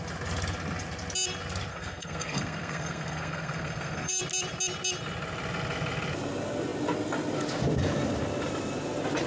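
A vehicle horn sounds once with a short beep, then four quick beeps about three seconds later, over diesel tractor and backhoe-loader engines running. A low thump comes near the end.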